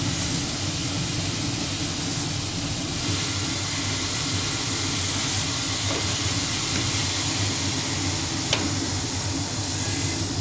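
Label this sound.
finishing machine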